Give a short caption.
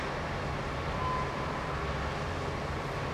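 Cruise ferry M/S Galaxy's engines and propellers running as the ship pulls away from the quay: a steady low rumble with the rush of churned water.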